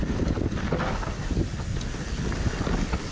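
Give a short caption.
Mountain bike rolling fast down a dirt downhill trail, wind rushing over the action camera's microphone, with the tyres crunching over dirt and frequent short knocks and rattles from the bike over rough ground.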